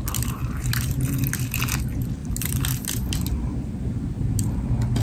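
A person biting into and chewing a bacon, egg and cheese breakfast sandwich, with crunchy, crackly mouth sounds in two clusters, one starting shortly after the bite and another around two and a half seconds in. A faint low hum runs underneath.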